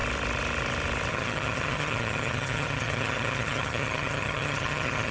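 A pump running steadily with a constant hum, and water bubbling in the tub where the tubing feeds in.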